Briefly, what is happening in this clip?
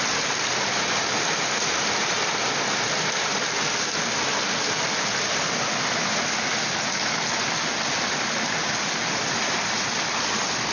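Rain falling steadily: an even hiss that keeps up without a break.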